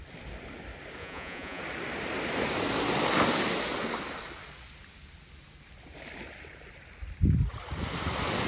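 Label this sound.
sea waves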